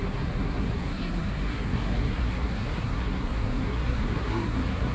Regent Taipei, Taipei City - in the Plaza
in the Plaza, Environmental sounds, Traffic Sound, Motorcycle Sound, Pedestrians on the road, Binaural recordings, Zoom H4n+ Soundman OKM II
Zhongshan District, 晶華酒店